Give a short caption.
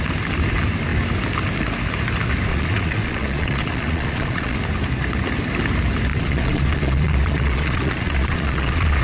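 Steady rain falling on a tent's fabric: a constant hiss of many separate drop hits.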